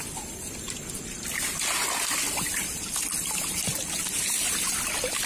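Shallow river water splashing and sloshing as a hand net holding a caught rohu is moved about in it at the bank. The splashing starts about one and a half seconds in, is loudest soon after, and a few short splashes follow.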